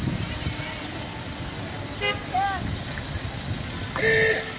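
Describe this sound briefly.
Golf cart horns honking.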